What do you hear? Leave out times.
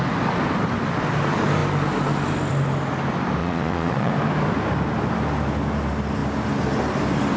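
Steady road traffic on a multi-lane road: cars and vans passing, with a continuous mix of engine hum and tyre noise.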